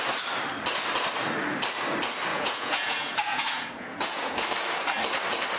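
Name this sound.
airsoft pistol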